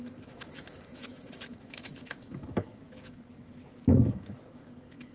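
Kitchen knife peeling unripe green plantain on a wooden cutting board: light scraping and small clicks of the blade against the skin and board, with one heavy thump about three and a half seconds in.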